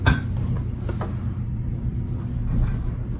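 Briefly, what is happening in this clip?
Lobby cards being handled and sorted by hand: light clicks, taps and rustles of card stock.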